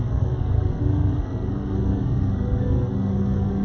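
Steady low machine hum of the studio's air-handling system, with a faint held tone joining about one and a half seconds in.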